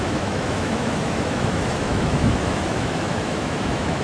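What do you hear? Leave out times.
Rough surf breaking heavily and strong wind, a steady noise of sea and storm.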